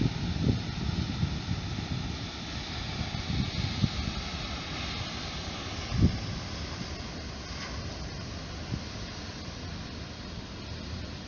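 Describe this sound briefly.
Surf breaking on a rocky shore, a steady wash of noise, with wind buffeting the microphone in low gusts.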